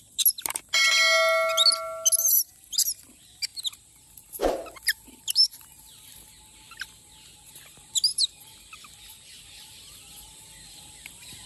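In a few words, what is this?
monkey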